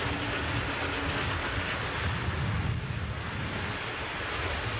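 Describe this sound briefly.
A long freight train passing close by.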